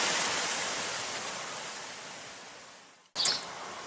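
Steady outdoor background hiss, like wind through garden foliage, fading out gradually over about three seconds. It cuts off to silence for an instant, then a brief short sound and quieter background noise follow as a new shot begins.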